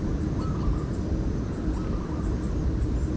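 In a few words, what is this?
ambient rumble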